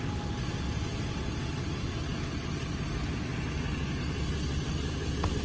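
Tow truck engine running steadily at low speed as the truck reverses its wheel-lift up to the front of a parked car.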